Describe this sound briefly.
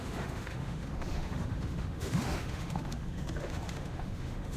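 Kayak paddle strokes in lake water: a few short splashes and trickles as the blade dips and lifts, over a steady low rumble.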